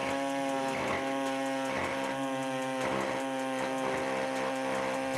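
Pneumatic air saw running at steady speed with a loud, even buzzing tone, its reciprocating blade cutting through the sheet-steel front guard to open the snorkel hole. Harsher rasps surge in about once a second as the blade bites.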